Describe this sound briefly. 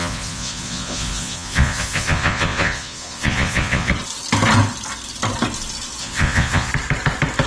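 Tap water running into a kitchen sink while dishes are scrubbed and handled.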